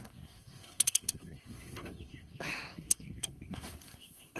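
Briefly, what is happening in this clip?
VW T4 engine being turned over by hand with a socket wrench on the crankshaft pulley bolt: scattered metallic clicks and knocks as the crank moves and stops. The owner takes the knock for a dropped valve striking the top of the piston, meaning the engine is finished.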